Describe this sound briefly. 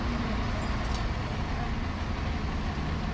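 Fire engine's diesel engine idling at the curb, a steady low rumble, with city street traffic around it.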